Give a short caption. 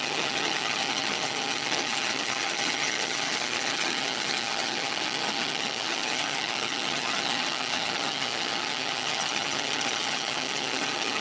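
Metal lathe spindle running steadily at about 720 RPM, with a carbide tool taking light facing cuts across the sawn end of an off-centre steel tube. The running hum holds steady.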